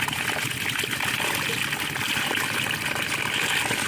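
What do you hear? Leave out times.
Muddy water trickling and pouring steadily through a narrow mud channel into a woven bamboo basket, carrying small fish with it.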